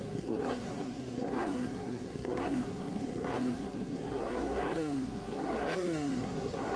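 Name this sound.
motorcycle engine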